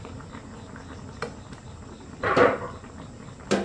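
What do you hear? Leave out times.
About five scattered knocks and clinks, like things being picked up and set down, over a quiet background.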